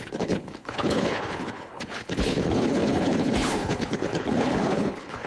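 Battle gunfire: rapid automatic and rifle fire in dense cracks, with a short falling whine of a passing or ricocheting bullet about halfway through.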